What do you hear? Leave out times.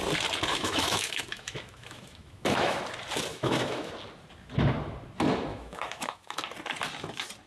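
Clear plastic protective seat covers crinkling and rustling as they are pulled off a new car's seats, and cardboard protectors rustling as they are lifted out, with a few sharp thunks along the way.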